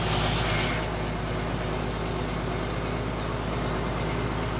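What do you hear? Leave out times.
Fish-feed pellet machine running with its drive engine humming steadily as it presses a wheat bran and salted fish mix out through the die, the drive working fairly light with this mix.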